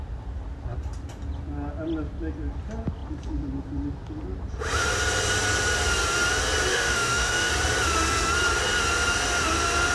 Soundscapes > Other
Electric chainsaw, large pine 04/26/2023
Cutting tree with electric chain saw
tree-work, electric, chainsaw, cutting